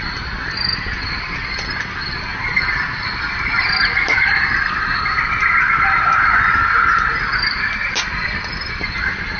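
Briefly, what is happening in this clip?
Campfire crackling.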